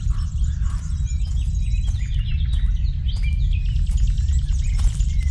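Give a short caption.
Birds chirping and singing over a steady low rumble.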